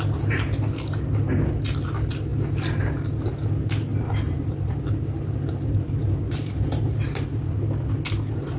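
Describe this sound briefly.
Close-miked eating sounds of pork curry and rice: chewing with scattered wet clicks and smacks, over a steady low hum.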